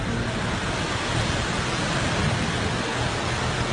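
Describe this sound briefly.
Vehicle driving on a rough mountain road past a roadside waterfall: a steady rushing noise of falling water mixed with the low rumble of the engine and tyres.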